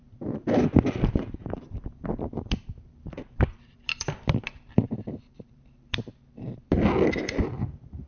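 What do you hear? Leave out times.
Handling noise from circuit boards and their wiring: irregular clicks and taps of the plastic plug connectors and board edges, with short rustling and scraping bursts as the wires are moved.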